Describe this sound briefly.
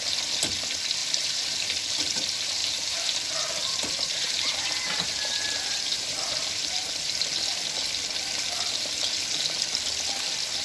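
Steady sizzling hiss of a pot cooking on the stove.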